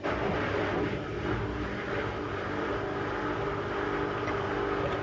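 A household appliance running with a steady mechanical hum and a few constant tones, starting abruptly just after the beginning.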